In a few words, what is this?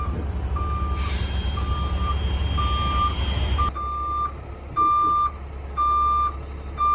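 reversing alarm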